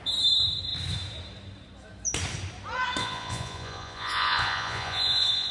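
Volleyball rally in a gymnasium: a sharp ball hit about two seconds in, sneakers squeaking on the hardwood court, and players' and spectators' voices.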